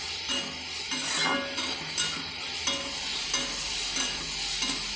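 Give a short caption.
Sliced onions frying in hot mustard oil in a kadai. A steady sizzle runs under irregular scrapes and clicks as a flat spatula stirs them around the pan.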